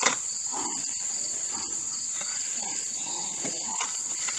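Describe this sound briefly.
Steady high-pitched insect chorus droning without a break.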